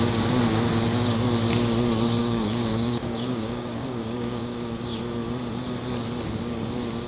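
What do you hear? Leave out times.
Bumblebees buzzing at close range as they forage on a sunflower head: a steady low wing buzz that wavers slightly in pitch.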